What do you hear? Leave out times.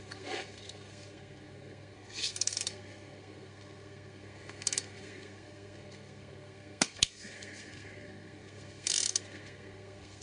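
Ratchet wrench working a spark plug socket on an extension: scattered metallic clicks and short rasps of the ratchet's pawl as the spark plug is worked loose.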